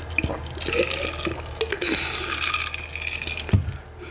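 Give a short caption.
Close-miked drinking of water from a glass.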